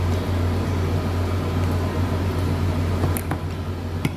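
Steady low hum of air conditioning, with a few short clicks near the end.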